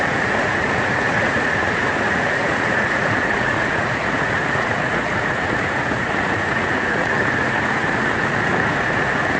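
Heavy rain falling in a steady downpour, with runoff water running along a muddy dirt path: an even, unbroken hiss.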